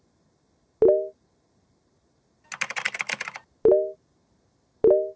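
Chat-app message notification tones: four short, identical pops, one to three seconds apart. Between the second and third comes about a second of rapid computer-keyboard typing.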